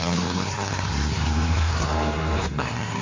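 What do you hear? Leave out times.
Several four-cylinder demolition derby cars revving hard at once, their engine pitches rising and falling as they push and ram one another.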